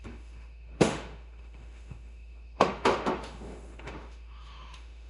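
Hard plastic knocks and clatter from the truck's lower plastic front panel as it is pulled free: one sharp knock about a second in, then a quick run of three or four knocks near the middle.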